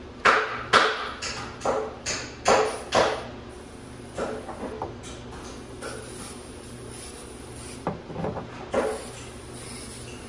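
Stiff-bristled brush scrubbing a textured fiberglass non-skid boat deck, working adhesive remover into it to lift old spray adhesive. Brisk strokes come about two to three a second, ease off midway, and pick up again near the end.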